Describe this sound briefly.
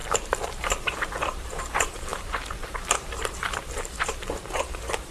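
Close-miked biting and chewing of Vienna sausages: steady moist mouth clicks.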